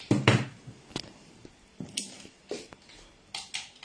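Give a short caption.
Handling noise on a phone's microphone: scattered knocks and rustles as the phone is moved and brushed against clothing.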